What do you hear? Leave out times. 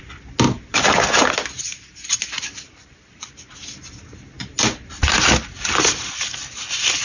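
Hands opening a small cardboard box and handling the paper and plastic-bagged parts inside: irregular bursts of rustling and crinkling with short quiet pauses between, and a few sharp clicks.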